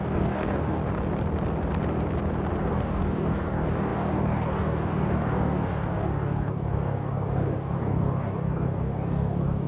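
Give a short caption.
A vehicle engine running at a steady drone under heavy wind rush from travelling along a road.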